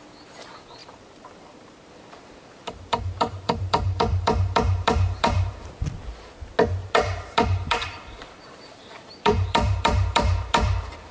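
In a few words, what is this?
hand tool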